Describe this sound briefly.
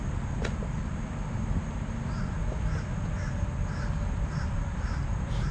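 Steady low wind rumble on the microphone.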